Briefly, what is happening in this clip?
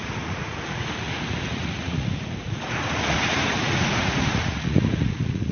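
Small waves breaking and washing up the sand, with wind buffeting the microphone as a steady low rumble.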